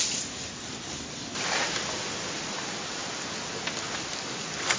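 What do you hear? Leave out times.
Whole spices, round dried red chillies and small seeds, sizzling in hot oil in an iron kadai, a steady hiss with a few sharp pops and crackles.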